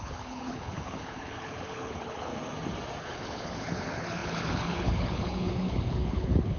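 Road traffic passing through the intersection. A car goes by first, then a school bus drives past; its engine drone and tyre noise build to their loudest about four and a half to six and a half seconds in. Wind rumbles on the microphone.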